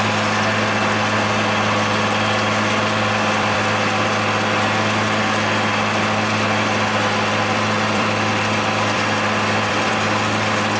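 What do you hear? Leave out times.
John Deere 8100 tractor's six-cylinder diesel engine running steadily at working speed while mowing hay, heard from inside the cab: an even drone with a strong low hum that does not change.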